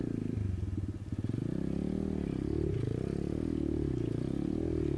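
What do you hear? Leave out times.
Apollo RFZ 125cc pit bike's single-cylinder four-stroke engine running at low speed.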